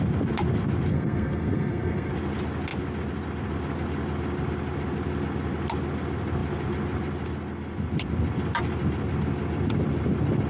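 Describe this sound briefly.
Borewell drilling rig's engine idling steadily, with scattered light clicks and taps over it.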